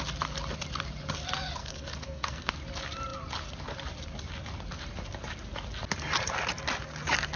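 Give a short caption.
A horse's hooves striking a dirt track at a walk, a steady run of hoofbeats, with people's footsteps alongside.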